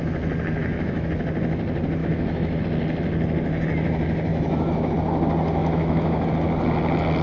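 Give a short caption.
A steady low-pitched mechanical drone that holds one pitch throughout, over an even wash of outdoor noise.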